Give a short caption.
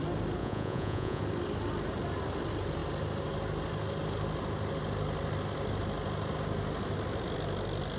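A tractor's diesel engine runs steadily under load while it drives a wheat thresher, with the thresher's running noise mixed in. The level stays loud and unchanging throughout.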